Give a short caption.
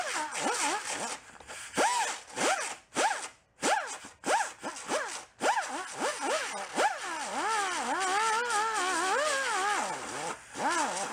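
Right-angle die grinder with a small sanding disc scuffing fiberglass to give it tooth for a patch.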